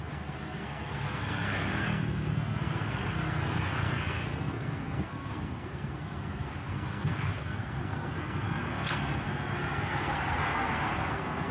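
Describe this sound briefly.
Machete chopping and shaving the husk off a green coconut against a wooden board.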